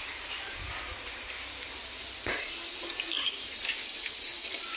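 Steady high hiss with one sharp click about halfway through, followed by a few light clicks and taps.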